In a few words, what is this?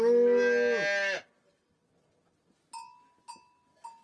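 calf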